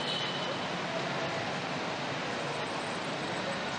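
Steady outdoor background noise, an even wash like wind on the microphone, with faint distant voices. A brief high tone sounds in the first second.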